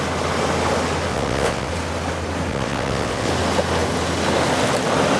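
Wind and choppy river water, an even steady rush, with a steady low hum underneath.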